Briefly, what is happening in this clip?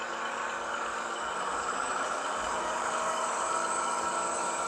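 Sound-equipped H0 model of a BR 216 diesel locomotive running with its train: the decoder's diesel engine sound, with a whine that rises slowly in pitch, over the rolling noise of the wheels on the track.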